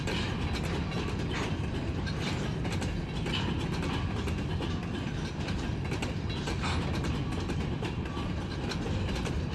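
Covered hopper cars of a long freight train rolling past close by: a steady low rumble of steel wheels on rail, with irregular clicks and clacks throughout.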